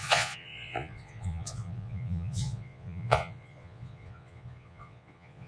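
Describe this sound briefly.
A spoon stirring a wet batter of flour, egg, sugar and milk in a bowl, making a steady wet mixing sound with occasional sharp clicks of the spoon against the bowl.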